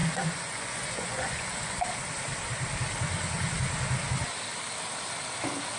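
Bugs frying in a wok with a steady sizzle, under a low hum that comes and goes, with one sharp clink about two seconds in.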